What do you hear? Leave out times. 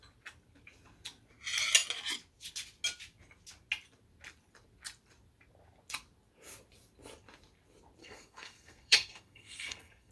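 Close-miked eating: chewing, with metal chopsticks clicking against ceramic bowls in many sharp, scattered clicks.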